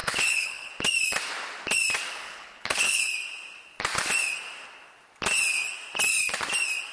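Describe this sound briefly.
Backyard consumer fireworks going off.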